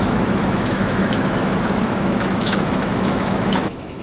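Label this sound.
water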